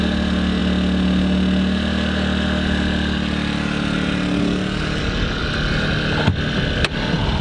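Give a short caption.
A Firman portable generator running steadily with a loud, even hum while it powers a 25-amp speed charger to charge the camper batteries.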